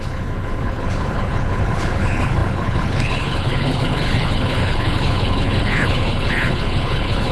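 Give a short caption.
Cruise boat's engine running steadily underway: a constant low drone with a thin steady whine above it.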